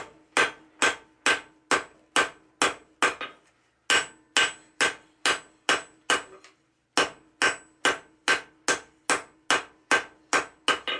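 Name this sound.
hammer on anvil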